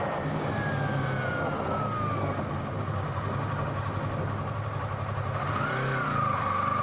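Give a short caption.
2016 Yamaha R3's parallel-twin engine running under light throttle, its pitch rising and falling several times as the bike is flicked from side to side.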